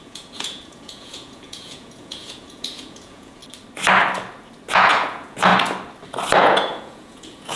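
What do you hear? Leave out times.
Crinkle-cut knife cutting through raw potatoes and striking a wooden chopping board.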